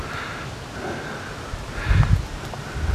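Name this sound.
soil digging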